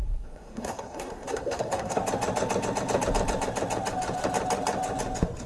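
Sewing machine stitching a dart through quilted fabric. The motor whirs up to speed about half a second in, then runs steadily with a rapid, even needle rhythm and stops just before the end.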